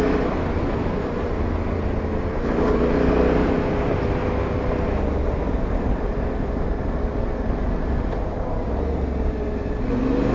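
Yamaha Ténéré 700 parallel-twin engine running steadily while riding, heard from the rider's camera, with its pitch rising near the end as it picks up speed.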